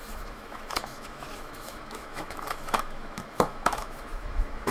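Hands opening a trading-card pack: the plastic wrapper rustles and crinkles, broken by a handful of sharp snaps and clicks, the loudest near the end.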